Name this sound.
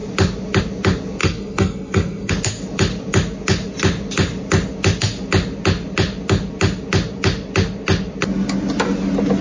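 hammer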